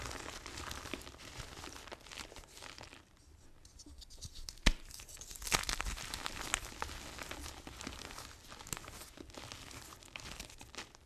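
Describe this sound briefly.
Hands crushing crunchy dyed Chalklate gym chalk blocks: continuous crumbling and crunching of chalk and powder under the fingers, with sharp snaps now and then as pieces break.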